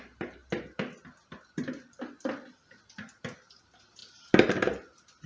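Scraping and knocking of an orange plastic bowl as the spinach-and-egg tortilla mixture is emptied out of it into a hot frying pan, short strokes about three a second. About four and a half seconds in comes a louder clatter lasting about half a second.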